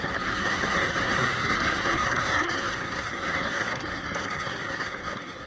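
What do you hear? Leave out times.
Honda Shadow VT600 V-twin motorcycle under way, its engine running under a steady rush of road and wind noise heard from a helmet-mounted camera.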